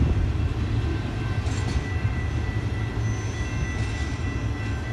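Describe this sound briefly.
Freight cars of a double-stack intermodal train rolling past close by: a steady heavy rumble of steel wheels on rail.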